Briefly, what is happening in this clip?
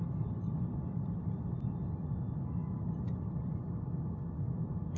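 Steady low rumble of a vehicle heard from inside, even and unchanging, with a few faint clicks.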